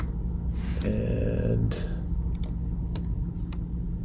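Scattered computer keyboard keystrokes: a handful of separate sharp clicks spread over a few seconds, with a brief soft rushing sound about a second in, over a steady low hum.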